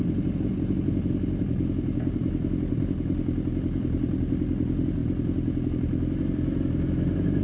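BMW S1000XR's inline-four engine running steadily at low revs while the motorcycle rolls slowly along.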